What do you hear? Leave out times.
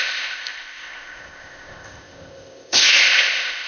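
Rossi RS22 semi-automatic .22 LR rifle firing CCI Mini-Mag 36-grain hollow-point rounds.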